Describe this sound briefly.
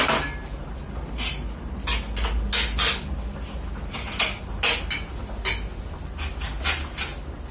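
Chopsticks and spoons tapping and clinking against bowls while eating: scattered short clinks.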